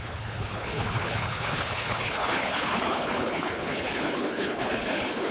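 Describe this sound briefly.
Diesel-hauled passenger train running through a level crossing.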